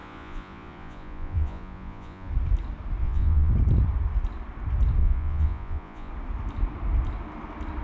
Zelena brána, Pardubice, Česko - Zelena brána
Recorded as part of the graduation work on sound perception.